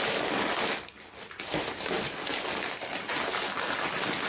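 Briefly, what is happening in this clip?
Clear plastic packaging crinkling as it is handled and folded around a rolled canvas.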